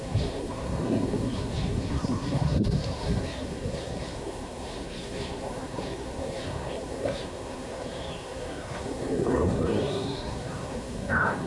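Small garden songbirds chirping and calling in short high notes, with a quick run of about five rising notes near the end. A few low thumps and rumbles come in between, one about two and a half seconds in and others later.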